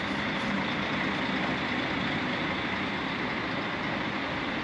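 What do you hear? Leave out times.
Steady city traffic noise, with a coach bus's engine passing close by.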